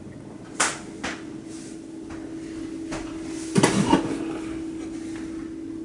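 Two sharp clicks about half a second in, then a cluster of knocks as a bathroom wall cabinet's door is opened, over a steady low hum.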